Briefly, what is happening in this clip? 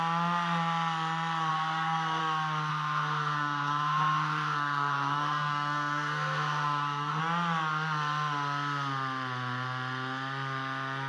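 Chainsaw cutting through a felled tree trunk, its engine held at a steady high pitch under load.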